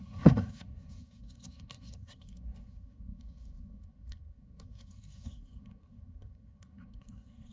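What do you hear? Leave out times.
A last stroke of a hand sanding block across a small wooden piece.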